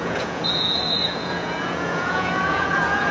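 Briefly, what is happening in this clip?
Spectators and players at a football kickoff making steady crowd noise.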